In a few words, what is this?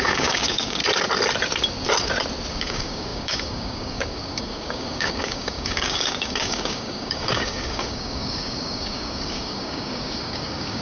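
hatchet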